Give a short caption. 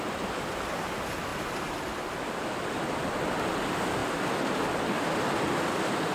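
Small Lake Superior waves washing steadily against a rocky shoreline: a continuous wash of water noise with no separate crashes.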